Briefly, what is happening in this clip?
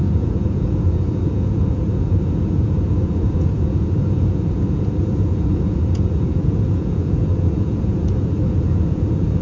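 Steady low rumble of a jet airliner's engines and rushing air, heard from inside the cabin as the plane climbs after takeoff.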